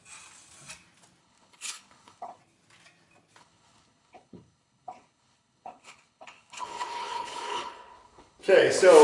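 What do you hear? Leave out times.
Steel drywall trowel scraping joint compound off a hawk and spreading it across a wall joint: a string of short rasping scrapes and swishes with light clicks between them.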